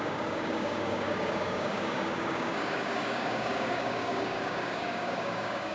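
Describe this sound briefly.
JCB crawler excavator's diesel engine running under load with the whine of its hydraulics as the boom and bucket dig and dump soil, the note shifting a few times.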